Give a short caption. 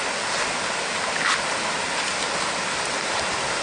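Steady rush of a shallow mountain river flowing over rocks and small rapids.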